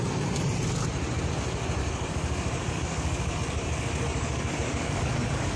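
Road traffic going past: a motor scooter passes in the first second, then a steady hum of engines and tyres.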